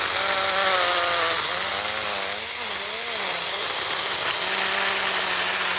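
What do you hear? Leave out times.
Saker 20 V cordless mini chainsaw running steadily, its chain cutting through a tree stump at ground level.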